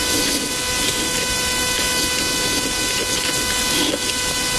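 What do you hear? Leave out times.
Steady electrical hum with a thin high whine over a faint hiss: interference picked up by the recording gear.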